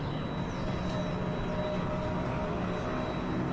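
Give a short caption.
Steady hum and rush of a gas water heater running while a shower is in use.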